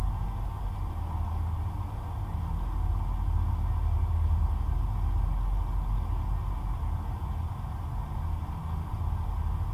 Utena, Lithuania, dam's construction
little half "hidden" river (main part is underground). small dam and some metallic details. geophone drone recording.